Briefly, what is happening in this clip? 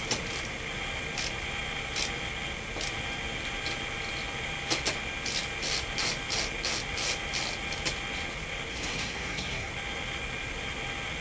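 Small hand tools clicking while wires are connected to an electrical receptacle.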